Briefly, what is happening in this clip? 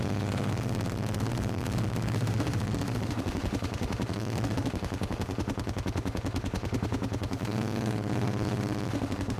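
Motorcycle engine running on the move, a rapid train of exhaust beats over a rushing wind and road noise.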